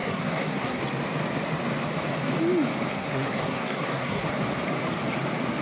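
Stream water rushing steadily over rocks, with one short hummed voice sound that rises and falls about two and a half seconds in.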